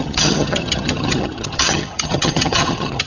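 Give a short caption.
Two Beyblade Burst spinning tops whirring and rattling against the plastic floor of a stadium, with several sharp clicks as they strike each other.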